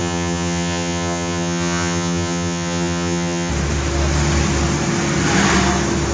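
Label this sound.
vehicle engine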